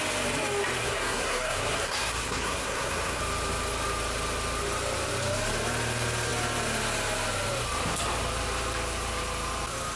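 2001 Volkswagen Golf MK4's 2.0-litre four-cylinder engine idling steadily just after being started, its note rising and falling gently once around the middle.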